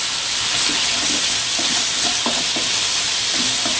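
Diced chicken breast sizzling in hot oil in a wok, with a wooden spatula stirring and scraping the pieces around the pan from about a second in.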